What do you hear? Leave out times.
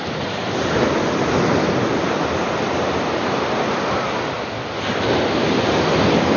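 Small ocean waves breaking and washing up a sandy beach.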